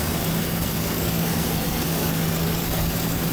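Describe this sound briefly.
2016 Ford Explorer's 3.5-litre V6 idling steadily with a constant hum. It has no misfire now that the failed cylinder-3 ignition coil has been replaced.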